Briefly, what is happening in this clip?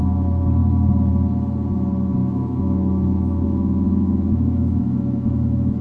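Chiron gong played continuously with a mallet: a deep hum under many shimmering ringing overtones, swelling and easing in slow waves.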